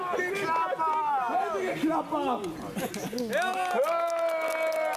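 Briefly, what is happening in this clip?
Loud, drawn-out wordless yelling from men in a mock sword-and-axe fight, the pitch held and sliding up and down, with crowd voices behind.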